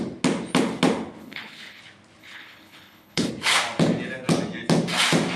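Rubber mallet tapping a large porcelain floor tile down into its sand-and-cement bed: a quick run of blows about three a second, a pause in the middle, then more blows. A shovel scrapes through the mix alongside.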